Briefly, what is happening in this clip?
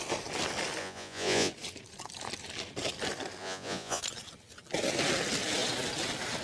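A woven plastic sack crinkles and rustles as lumps of wood charcoal are pulled out of it and dropped onto a fire, with the crunch and clatter of the charcoal.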